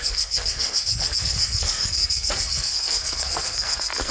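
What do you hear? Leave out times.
Insects chirring in a steady, high, rapidly pulsing drone.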